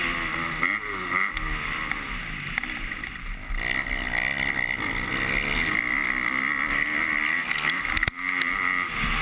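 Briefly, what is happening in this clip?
A 250-class motocross bike's engine revving up and down over and over as the rider races, working the throttle and shifting through jumps and straights, heard close up from a camera on the rider.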